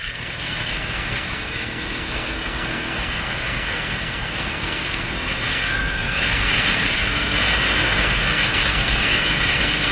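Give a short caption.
Motorcycle ride heard from a helmet-mounted camera: wind rushing over the microphone with the engine running underneath.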